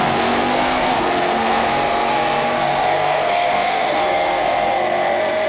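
A drag-racing Chevrolet Camaro's engine running at full throttle down the strip. Its pitch climbs slowly and drops about four seconds in.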